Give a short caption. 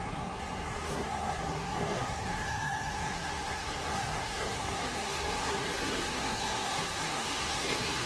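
A vehicle engine idling, a steady hum under faint indistinct voices.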